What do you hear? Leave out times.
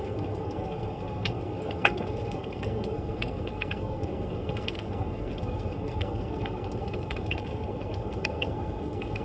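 Underwater ambient sound picked up by a submerged camera: a steady low rush with scattered sharp clicks and ticks, a few of them louder.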